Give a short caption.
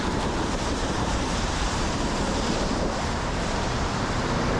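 Steady traffic and road noise from a vehicle driving on wet city streets, its tyres hissing on the wet asphalt.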